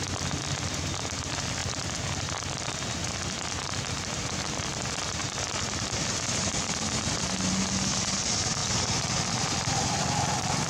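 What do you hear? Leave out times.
Steady rain falling, an even hiss dense with small ticks of drops.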